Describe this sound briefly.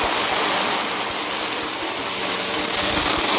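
Bissell Power Force Helix upright vacuum running over carpet and sucking up loose plastic beads, which rattle and click through the nozzle.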